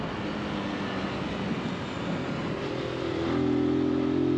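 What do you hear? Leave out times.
Zontes G155 Scrambler's single-cylinder engine accelerating under way.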